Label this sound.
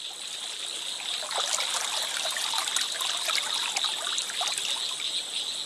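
water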